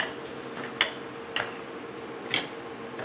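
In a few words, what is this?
bowls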